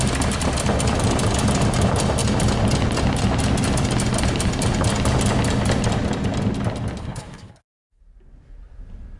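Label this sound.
audience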